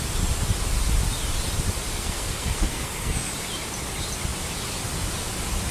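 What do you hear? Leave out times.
Outdoor park ambience: an even hiss of wind and rustling leaves over a low, uneven rumble, with occasional faint, short bird chirps.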